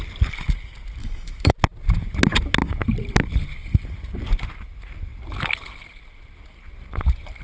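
Choppy sea sloshing and slapping against a plastic sit-on-top kayak, with wind rumbling on the microphone. Several sharp knocks come in a cluster about two to three seconds in, with single ones near six and seven seconds.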